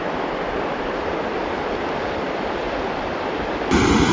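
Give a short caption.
Steady rushing of a mountain stream.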